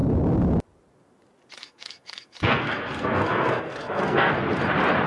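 Volcanic eruption: a deep rumble from an ash explosion cuts off about half a second in. After a brief silence, rapid sharp pops come several times a second, then the loud rushing and crackling of a lava fountain throwing out spatter, with the pops continuing.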